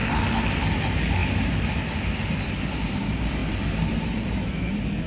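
Battery-powered toy train running past on plastic track, its small motor and wheels loudest in the first second and a half, then quieter and steady as the cars go by.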